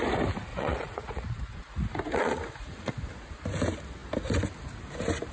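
A dustpan-style scoop scraping over a plastic tarp, with loose cycad seeds rattling as they are scooped up and tipped into a plastic crate, in several separate bursts.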